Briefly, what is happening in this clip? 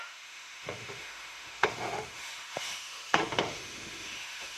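Chicken pieces sizzling in oil in a nonstick frying pan as a silicone spatula stirs them, with a steady hiss throughout. A few sharp knocks and scrapes from the stirring stand out.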